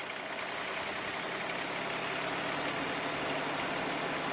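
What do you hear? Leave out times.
Wood-Mizer LT50 Wide portable sawmill's engine starting up and running steadily.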